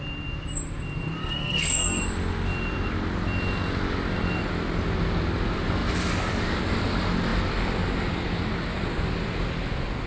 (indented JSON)
{
  "title": "Zhongshan S. Rd., Taipei City - soundwalk",
  "date": "2013-10-15 11:25:00",
  "description": "walking in the street, There are protest marches distant sound, Traffic Noise, Binaural recordings, Sony PCM D50 + Soundman OKM II",
  "latitude": "25.04",
  "longitude": "121.52",
  "altitude": "11",
  "timezone": "Asia/Taipei"
}